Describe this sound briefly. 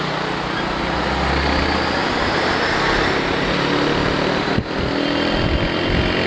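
Motorcycle riding in city traffic.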